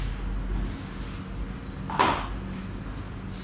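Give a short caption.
Plastic packing wrap crinkling as it is pulled off an electric scooter's handlebars.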